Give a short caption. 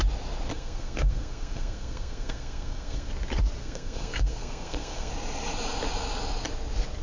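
2016-17 Panini Prizm basketball cards flipped one at a time off a stack in the hand: irregular sharp clicks as each card is slid off, with faint sliding noise between some of them.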